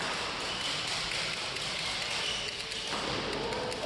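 Sharp taps of badminton rackets hitting shuttlecocks, scattered and irregular, from games on several courts, over the steady background noise of a large sports hall.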